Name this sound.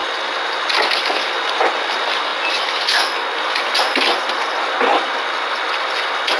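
monkey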